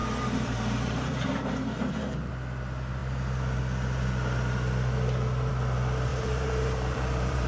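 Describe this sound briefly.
Case 40XT skid steer's four-cylinder diesel engine running steadily.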